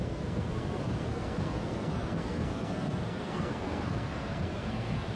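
Wind buffeting the microphone in a steady, gusty low rumble, with faint chatter from a crowd behind it.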